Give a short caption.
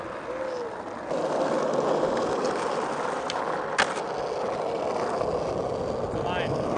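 Skateboard wheels rolling on rough asphalt with a steady grinding hum, broken by several sharp knocks from the board.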